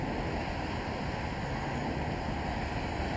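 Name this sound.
diesel locomotive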